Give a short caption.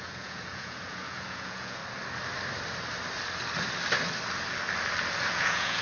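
Road traffic.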